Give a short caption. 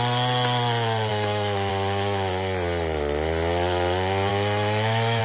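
Chainsaw cutting into a large tree.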